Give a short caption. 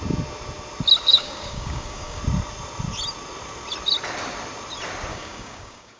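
Van's RV-9A light aircraft engine shutting down.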